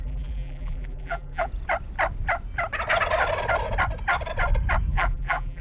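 Wild turkeys calling: a long, even series of short calls, about three a second, with a rattling gobble over it about two and a half seconds in.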